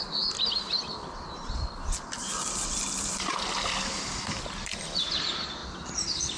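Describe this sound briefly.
Small birds chirping and singing, with a few light knocks and clicks from the rod and spinning reel being handled.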